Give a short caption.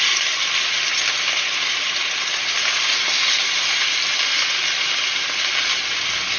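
Chicken pieces sizzling in a hot frying pan as they are laid in one by one.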